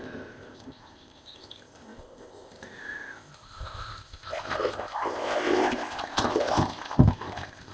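An insect, a fly by its buzz, drones briefly near the microphone, then there is a louder irregular run of splashing and knocks from wading in shallow river water beside a plastic kayak, loudest in the second half.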